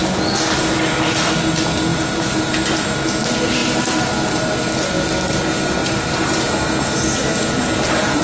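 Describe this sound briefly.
Steady hum of an indoor arena with a faint murmur of distant voices and a few soft, scattered knocks.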